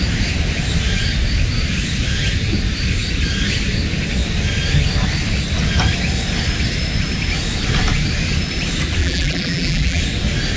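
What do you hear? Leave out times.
Outdoor ambience of insects chirping steadily over a low, even rumble, with a few faint clicks.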